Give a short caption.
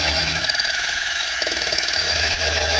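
Milling machine face-milling a sand-cast aluminium bracket: the spindle and cutter run with a steady high whine, and a lower cutting rumble comes and goes several times as the cutter passes over the casting.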